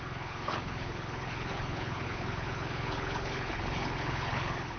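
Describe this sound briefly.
A boat's engine running steadily at an even pitch.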